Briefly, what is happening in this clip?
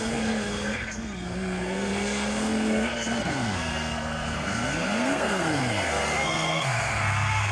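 Mud drag vehicle's engine running hard at high revs.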